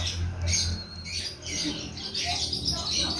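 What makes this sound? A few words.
dove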